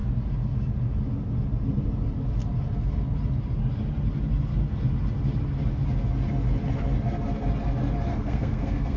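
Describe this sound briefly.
Steady low rumble of a car idling, heard from inside its cabin.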